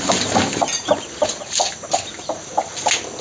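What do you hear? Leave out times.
Broody hen clucking on her nest of newly hatched ducklings.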